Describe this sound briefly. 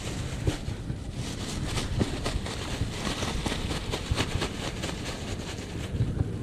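Wind buffeting the camera microphone in a steady low rumble, over gentle sea wash on the rocks, with scattered clicks and rustles of a plastic bag and mesh net being handled close by.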